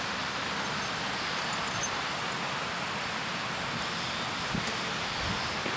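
Steady outdoor ambience: an even rushing hiss with a thin, high, steady whine above it, and a few short low thumps, the loudest about four and a half seconds in.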